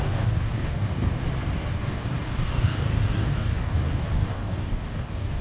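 Low, steady rumble of outdoor street noise that slowly eases off.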